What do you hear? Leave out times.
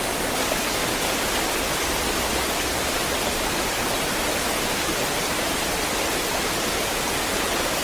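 Waterfall and stream water rushing steadily, an even hiss with no single sounds standing out.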